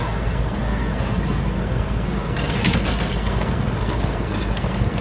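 Woven plastic sacks rustling and crinkling as they are rummaged through, with a flurry of crackles about halfway in. Under it runs a steady low rumble, and a few short, high bird chirps come in now and then.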